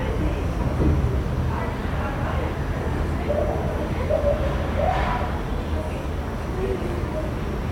R. Ipanema - Mooca, São Paulo - SP, Brasil - EXTERNA- CAPTAÇÃO APS UAM 2019
Captação de áudio interna para cena. Trabalho APS - Disciplina Captação e edição de áudio 2019/1